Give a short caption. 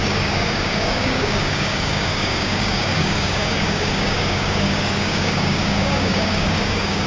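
Heavy rain pouring steadily over flooded ground, trees and roofs, with a steady low hum underneath.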